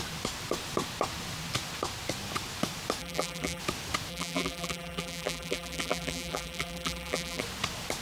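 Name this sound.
mortar and pestle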